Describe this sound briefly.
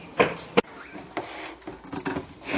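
Metal knocks, clanks and rattling from a pipe wrench being handled and set onto an old ball valve on a boat's seacock: two sharp knocks early on.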